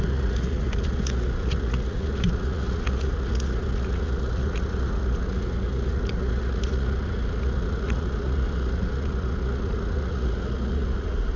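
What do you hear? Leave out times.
Iveco Urbanway 12 city bus engine idling steadily while the bus stands at a stop, with a few scattered clicks and knocks.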